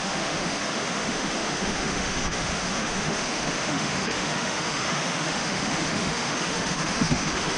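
Steady rush of a waterfall, an even hiss of falling water, with faint voices of people now and then in the later part.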